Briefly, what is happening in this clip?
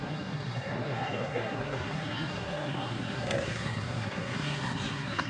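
Busy street traffic at a roundabout: motorcycles and auto-rickshaws running past.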